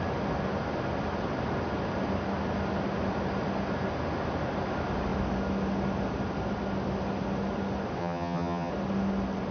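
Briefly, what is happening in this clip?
Steady hum and whir of a stopped E7 series Shinkansen train's onboard equipment at the platform, with a steady low tone that drops out and comes back several times.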